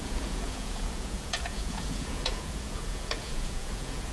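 Four short, sharp ticks, unevenly spaced, over a low steady hum.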